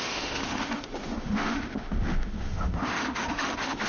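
Rustling and crunching noise, followed from about three seconds in by a fast run of crisp ticks, like footsteps crunching over dry winter grass.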